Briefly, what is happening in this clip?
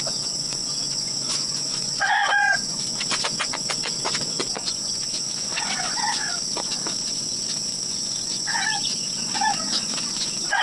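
Backyard chickens clucking.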